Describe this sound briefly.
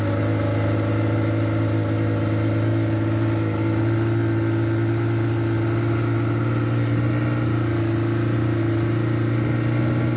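Small motorboat's engine running steadily at low speed.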